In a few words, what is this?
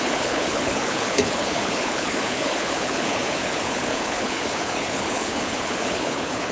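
ocean surf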